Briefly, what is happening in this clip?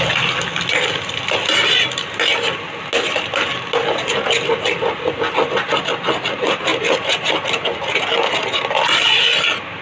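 Eggs sizzling in a hot pan while a spatula stirs and breaks them up, with repeated scrapes and knocks against the pan.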